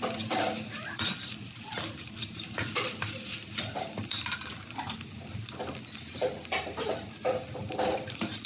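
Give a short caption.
Metal spoon stirring and scraping a crumbly spiced mixture around a nonstick pot, with many quick scrapes and clicks of metal on the pan. A light sizzle of frying runs underneath.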